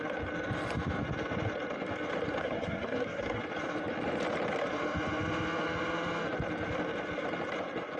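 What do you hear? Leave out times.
Talaria electric dirt bike's motor and drivetrain whining while riding, the pitch slowly rising and falling with speed, with a few sharp knocks along the way.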